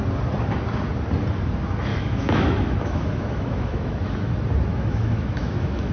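A single sharp thud about two seconds in, over a steady background hiss.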